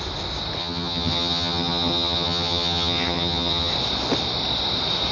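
Crickets chirping steadily, a continuous high-pitched chorus over a soft, even hiss.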